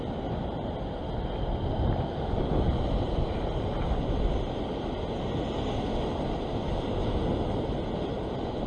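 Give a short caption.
Ocean surf breaking and washing over a rock shelf, with wind buffeting the microphone.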